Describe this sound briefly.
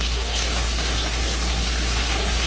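Steady kitchen hiss over a low hum, with faint soft clicks as chunks of raw potato are cut off by hand with a knife and drop into a pot of green beans.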